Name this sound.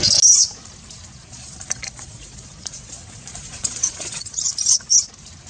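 baby monkey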